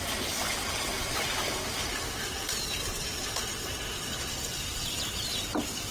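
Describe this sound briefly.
Outdoor ambience: a steady rush like running water, with small birds giving short falling chirps several times and a few sharp clicks and knocks.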